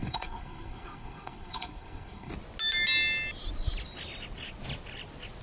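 A single bright metallic ding about halfway through that rings briefly and fades, after two short sharp clicks.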